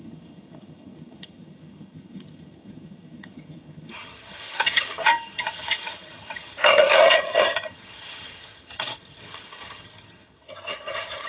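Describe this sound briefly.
Metal cookware being handled: a small pot set down on a portable cassette gas stove, with repeated clinks, knocks and scrapes and some rustling.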